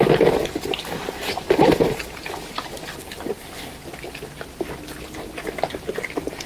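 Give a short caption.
Pigs eating feed from rubber pans.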